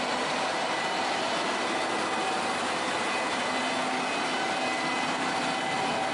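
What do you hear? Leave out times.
Diesel engine of a loaded Mitsubishi Fuso logging truck running steadily.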